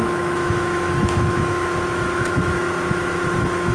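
Steady mechanical hum of a running room appliance, with constant tones over an even hiss. Two faint ticks come about a second apart near the middle.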